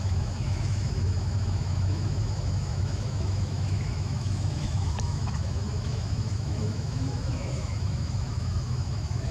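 Steady high-pitched insect chorus, a continuous drone of two unbroken tones, over a low rumble, with a few faint clicks.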